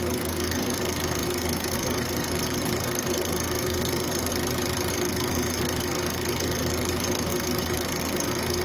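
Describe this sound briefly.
Bosch VA diesel injection pump running steadily on a Hartridge AVM2-PC test bench, the bench motor driving it at constant speed during calibration, with a steady hum under the mechanical clatter.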